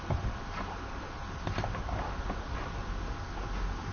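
Computer mouse clicking: a quick pair of clicks a little under two seconds in and another near the end, over faint room noise.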